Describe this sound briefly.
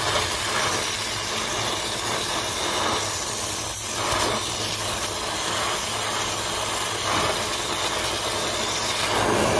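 Brazing torch flame hissing steadily as the copper capillary tube is brazed into a TX valve.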